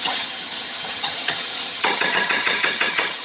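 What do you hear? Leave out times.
Diced aubergine frying with chopped garlic and ginger in a nonstick pan.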